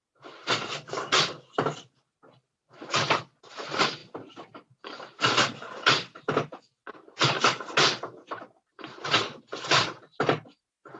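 Schacht Baby Wolf four-shaft wooden floor loom being woven on: a short cluster of wooden knocks and clatters about every two seconds as the shed is changed and the beater is pulled against the cloth, six rounds in all.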